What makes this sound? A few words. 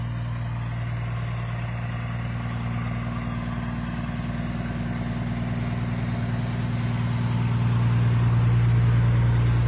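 truck engine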